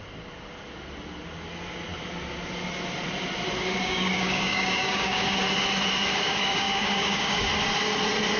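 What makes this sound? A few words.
electric train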